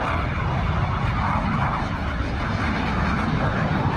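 Military jet fighter flying a low pass, its jet engine noise loud and steady.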